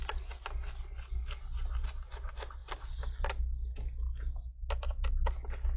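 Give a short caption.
Small Phillips PH0 screwdriver backing screws out of a laptop's metal bottom cover: irregular light clicks and scrapes of the bit in the screw heads, over a steady low hum.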